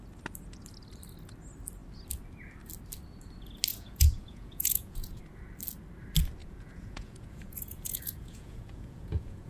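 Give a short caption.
Raw, spice-rubbed chicken breast pieces being threaded onto bamboo skewers by hand: scattered soft, wet squishes and crackles as the skewer goes through the meat. A few sharper knocks stand out.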